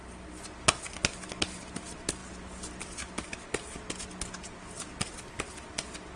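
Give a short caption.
A deck of oracle cards being shuffled by hand off camera.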